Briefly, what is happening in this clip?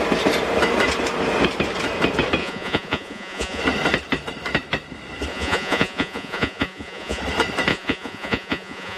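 A DE10 diesel locomotive hauling 35-series passenger coaches passes at speed, its wheels clicking rapidly over the rail joints.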